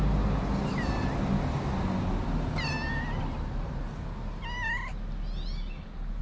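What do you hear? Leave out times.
White street cat meowing repeatedly while being stroked, giving short meows, some in quick runs of two or three, over a steady low rumble.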